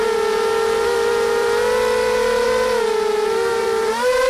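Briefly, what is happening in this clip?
Brushless motors and propellers of a QAV250 FPV racing quadcopter, heard through its onboard camera.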